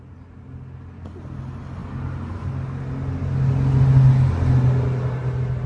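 Pug snoring in deep sleep: a low snore that swells to its loudest about four seconds in, then eases off a little.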